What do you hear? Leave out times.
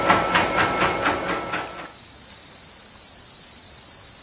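A motorised treadmill runs with a steady whine under the regular footfalls of a Siberian husky trotting on the belt.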